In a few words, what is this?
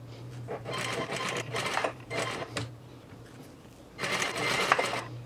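sewing machine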